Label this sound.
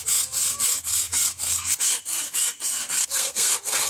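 hand saw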